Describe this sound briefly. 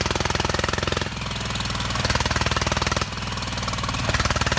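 Single-cylinder diesel engine of a công nông two-axle farm vehicle running with a fast, even chug. The sound changes abruptly several times.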